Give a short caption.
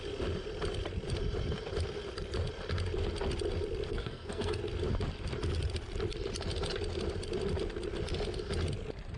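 Gravel bike riding over a rough dirt and stone trail, heard from the handlebar: continuous tyre noise on the loose surface, with the bike rattling over bumps.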